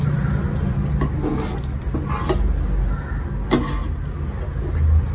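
Hot oil sizzling steadily in a pot as food deep-fries, with three sharp clicks of a utensil against the pot as it is stirred.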